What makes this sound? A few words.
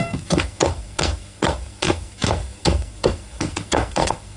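footsteps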